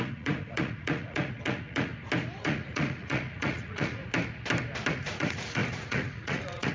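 Small claw hammer striking a wooden toy race car kit in a steady run of sharp taps, about three to four a second.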